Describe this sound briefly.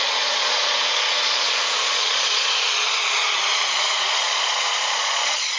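Chevrolet Silverado diesel pickup engine running flat out under load while pulling a sled, with a steady, wavering note.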